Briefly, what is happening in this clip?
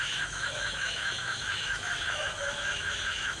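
A chorus of frogs calling at night in fast, steady pulsing trills.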